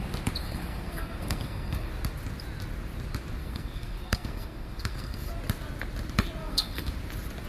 Denglin Rd., Wugu Dist., New Taipei City - Basketball court
Basketball court, Traffic Sound
Sony PCM D50+ Soundman OKM II
3 July 2012, 18:00